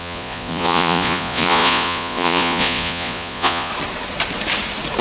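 Tennis ball struck by rackets and bouncing on the court during an indoor rally: a series of sharp, separate knocks, about five strong ones with a few fainter ones between, roughly a second apart.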